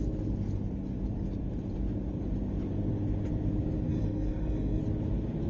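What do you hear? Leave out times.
A car driving: steady low engine and road rumble.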